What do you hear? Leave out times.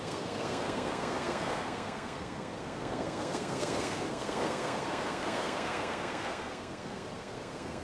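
Atlantic surf: waves breaking and washing in.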